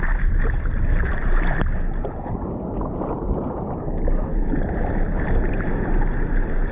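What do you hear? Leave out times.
Seawater sloshing and splashing against a camera held at the surface on a bodyboard, a continuous churning wash with waves breaking nearby.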